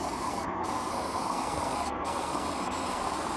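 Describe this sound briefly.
High pond water pouring steadily over the rim and down into a round drain pipe, a constant rushing splash of falling water.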